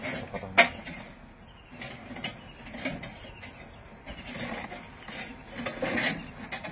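A plastic jerrycan being handled and worked on by hand: one sharp knock about a second in, then scattered small taps and rustles. Insects chirr steadily in the background.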